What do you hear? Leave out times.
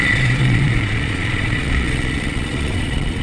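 Quad (ATV) engine idling.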